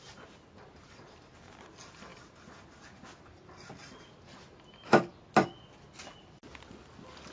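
Metal cooking-pot lid clanking twice in quick succession about four and a half seconds in, over a low, steady background.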